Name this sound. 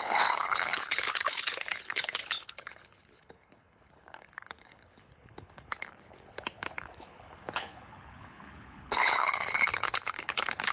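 glass bottle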